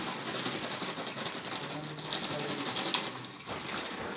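Dry food pieces pouring out of a plastic packet: a steady, rapid pattering rattle.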